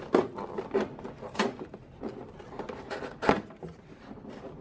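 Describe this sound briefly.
Cardboard boxes and clear plastic parts trays of a cam and lifter kit being handled and shifted inside a larger shipping box: irregular light knocks, taps and brief rustles.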